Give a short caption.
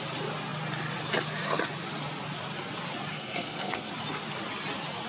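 Steady high-pitched buzz of insects with faint, repeating upward sweeps, over a low steady hum. A few sharp clicks cut through.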